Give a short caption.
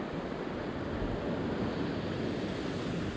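Sea surf breaking and washing over a rock ledge at the water's edge.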